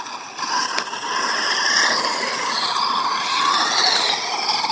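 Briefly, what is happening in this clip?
RC truck's motor whining as it drives.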